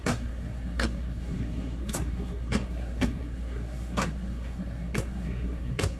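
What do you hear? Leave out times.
Trading cards being handled and dealt by hand onto piles on a table.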